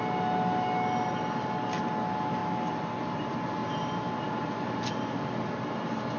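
Coal train cars being moved through the yard: a steady mechanical hum with a high whine running throughout, and a couple of faint clicks.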